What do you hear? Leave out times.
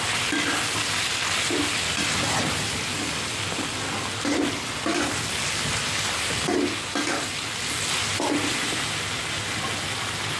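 Pork belly, garlic and raw pork sizzling in hot oil in an electric pan, under a steady hiss. A metal spatula stirs the meat, scraping and clacking against the pan at irregular moments.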